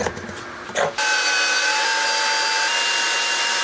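A small knife scraping and paring a pine block, with a sharp click just after a second in; then a small power tool's motor running steadily with a high whine for about two and a half seconds, stopping abruptly.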